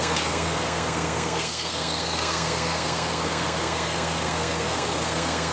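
Steady machine hum with an even electrical buzz, with no change in loudness. A faint high hiss comes in about one and a half seconds in.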